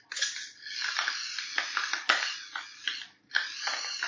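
Pepper mill grinding peppercorns onto raw beef short ribs, in two spells of grinding with a short pause near three seconds in.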